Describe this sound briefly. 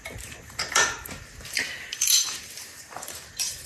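Scattered light metallic clinks and rattles of hand tools and small engine parts being handled and set down.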